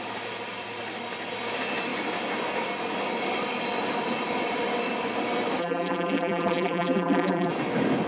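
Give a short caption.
A diesel-hauled freight train passes.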